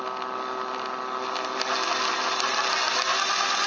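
Small battery-powered electric motor of a mini toroidal winding machine running and driving the winding ring through a belt: a steady whine made of several tones, growing louder about one and a half seconds in.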